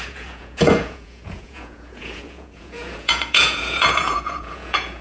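Kitchen dishes clattering: plates, a pan and metal utensils knocked and clinked together in a run of sharp knocks, busiest a little past the middle.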